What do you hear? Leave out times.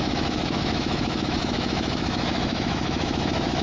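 Homemade engine-driven circular saw bench ripping an acacia log into planks: the blade cutting through the wood with a steady high whine over the running engine.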